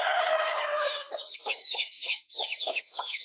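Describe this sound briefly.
Chickens.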